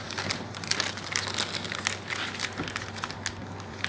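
Clear plastic film crinkling and crackling in irregular bursts as fingers pull at and smooth the bag wrapped around a model locomotive.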